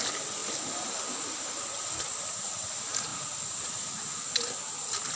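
Steady hiss of stream water, with a thin high steady whine above it and a few light clicks in the second half.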